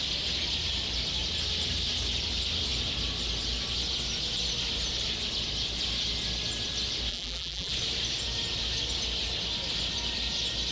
金崙村, Taimali Township - Birdsong
Birdsong, In the street, Small village, Traffic Sound
Zoom H2n MS +XY